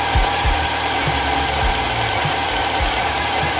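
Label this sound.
motorcycle engine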